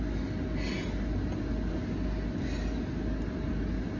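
Steady road and engine rumble heard inside the cabin of a car driving at speed.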